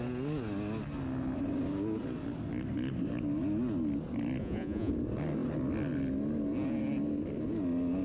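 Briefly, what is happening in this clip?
Sherco dirt bike's engine under hard throttle on a dirt track, its note rising and falling again and again as the rider opens and shuts the throttle.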